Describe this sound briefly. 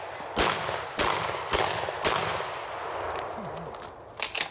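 Shotgun firing in a 3-gun stage run.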